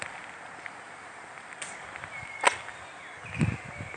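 Footsteps on paving stones, with one sharp click about two and a half seconds in and low bumps near the end.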